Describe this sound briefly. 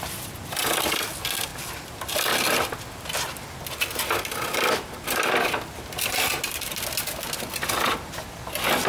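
Plastic toddler tricycle with a push handle rattling and clattering as its hard plastic wheels are pushed over brick paving.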